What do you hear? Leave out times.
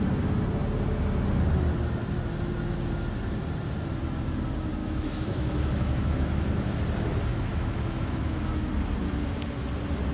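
Mitsubishi Fuso LKG-MP37FKF city bus under way, heard from inside the cabin.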